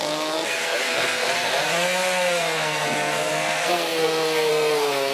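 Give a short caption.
Chainsaws running as carvers cut into wooden sculptures, the engine pitch dipping and rising with the cuts.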